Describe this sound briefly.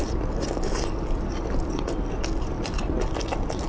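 A person biting and chewing spicy skewered food: wet mouth sounds with many short, sharp crunchy clicks at an irregular pace.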